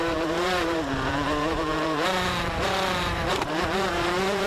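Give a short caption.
Honda CR125 motocross bike's single-cylinder two-stroke engine revving hard, its pitch sweeping up and down again and again, heard through a GoPro housing.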